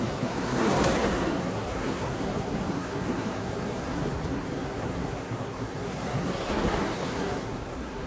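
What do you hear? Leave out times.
Sea swell washing against shoreline rocks, surging up and falling back several times.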